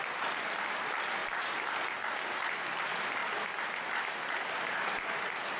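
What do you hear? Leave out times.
Audience applauding: dense, steady clapping from many hands, sustained at an even level throughout.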